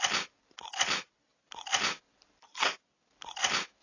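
Mouthfuls of a crunchy chocolate chip cookie being bitten and chewed: about five separate crunches, roughly one a second.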